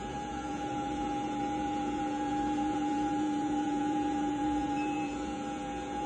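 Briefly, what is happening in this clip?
Window-cleaning robot running on a tiled wall, its suction fan motor droning steadily with a constant hum, swelling and dipping slightly in loudness as it moves.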